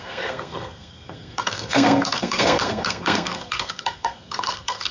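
Kitchen things being handled on a wooden table: a spoon clinking and scraping against plastic cups and containers, quiet at first, then a dense run of sharp clicks and clinks from about one and a half seconds in.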